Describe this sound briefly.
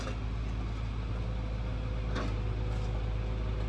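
Excavator's diesel engine running steadily.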